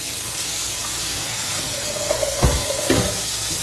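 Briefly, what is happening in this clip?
Chicken pieces sizzling steadily in a hot nonstick skillet, a high, even frying hiss.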